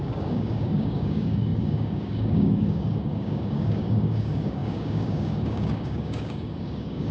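Heavy rain and wind heard from indoors behind a window pane: a steady low rumble that swells a little about two seconds in, with a few faint taps of drops.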